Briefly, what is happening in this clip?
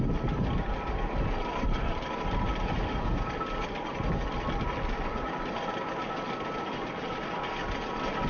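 Steam traction engines on the move.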